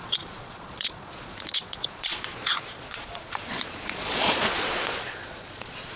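Small aluminium beer can being opened by hand: a run of sharp clicks and taps as a fingernail works and lifts the ring-pull, thickest about one and a half seconds in, followed by a soft hiss about four seconds in.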